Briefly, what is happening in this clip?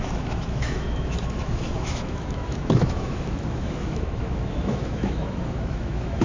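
Cardboard card boxes being handled and unpacked from a case: a handful of scattered knocks, taps and scrapes over a steady low background hum.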